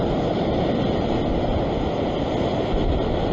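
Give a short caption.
Sea swell surging and washing over a rock ledge, a steady rushing wash.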